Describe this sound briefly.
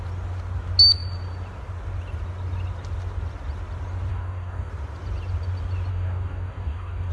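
Dog-training whistle blown in three short, sharp blasts.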